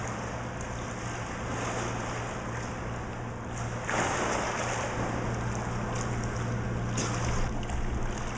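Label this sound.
water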